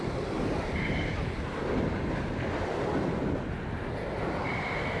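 Steady rushing of wind buffeting the microphone over waves breaking and washing against the rock ledge.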